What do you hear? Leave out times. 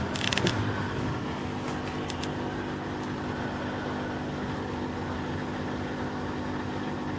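A steady machine hum holding a few steady low pitches.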